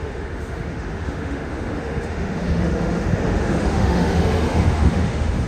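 A car driving past, its engine sound growing to its loudest about three and a half to four and a half seconds in and then fading.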